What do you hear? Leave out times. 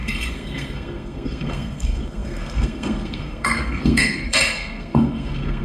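Metal fork clinking and scraping against a ceramic dinner plate while eating, in scattered strokes.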